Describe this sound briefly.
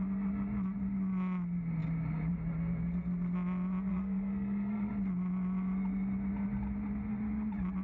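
Renault Clio R3 rally car's 2.0-litre four-cylinder engine heard from inside the cabin, driven hard.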